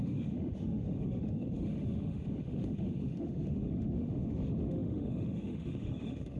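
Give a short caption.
Steady rumble and wash of a fishing boat at sea: engine and water noise with wind on the microphone.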